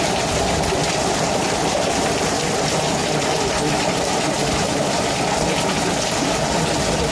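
Torrential rain pouring down onto flooded ground, a dense, steady hiss.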